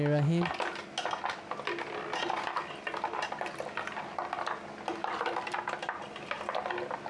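Metal spoon stirring ice into milk and soda in a steel pot, making rapid, irregular clinks and scrapes.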